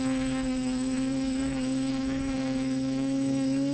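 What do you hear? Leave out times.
TBS Discovery Pro quadcopter's four electric motors and propellers running, a loud steady buzzing hum heard from the camera on the airframe.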